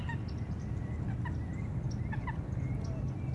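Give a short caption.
Birds calling at a wading-bird nesting site.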